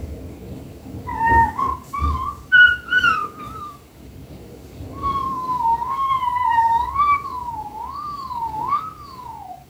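A faint, high-pitched vocal sound: a few short rising and falling calls, then one long call that wavers up and down in pitch, swinging more widely near the end.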